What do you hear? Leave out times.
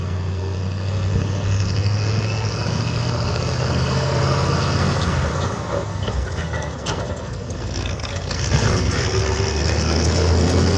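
A small track locomotive's engine revs up and pulls steadily while moving a trolley car.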